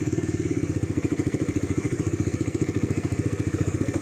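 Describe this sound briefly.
Bajaj Dominar 400's single-cylinder engine idling steadily with an even, rapid pulse.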